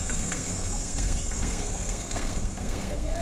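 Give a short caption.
A vehicle engine running steadily at low speed.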